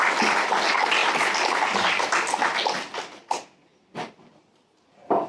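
Audience applauding. The clapping dies away about three seconds in, and two brief, isolated sounds follow.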